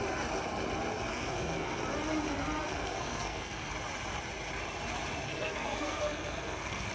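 Fountain jet splashing into its pool, a steady rush of water.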